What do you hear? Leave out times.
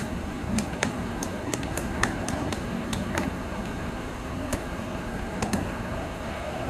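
Laptop keyboard keys tapped irregularly, single clicks and quick little clusters, over a faint steady hum.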